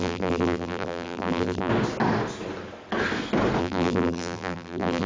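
Gloved punches landing on a free-standing Wavemaster heavy bag: about a dozen dull thuds at an uneven pace, often two or three in quick succession.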